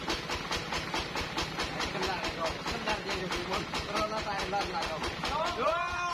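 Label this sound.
sawmill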